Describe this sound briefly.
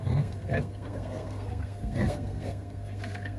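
A pen of young piglets giving a handful of short calls over a steady low mechanical hum.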